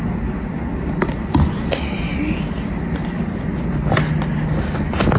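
Hands working with paper cut-outs and a plastic glue bottle: a few light taps and clicks, the loudest just before one and a half seconds in, over a steady low hum.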